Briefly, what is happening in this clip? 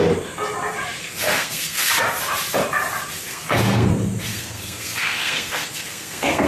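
A window being scrubbed by hand: irregular rubbing and scraping strokes.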